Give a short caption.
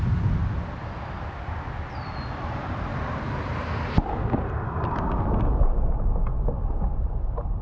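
Outdoor noise with a low rumble.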